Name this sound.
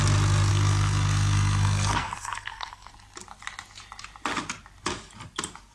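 coffee machine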